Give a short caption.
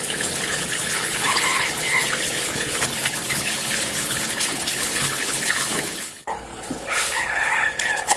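Water pouring and splashing steadily as bats are rinsed by hand over leaves in a wicker basket, with chickens clucking and crowing in the background.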